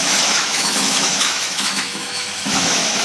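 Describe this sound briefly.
Vacuum cleaner running with its metal wand sucking up paper confetti and small debris from a carpet, with a steady suction hiss and crunchy crackling and rattling as the bits go up the metal tube.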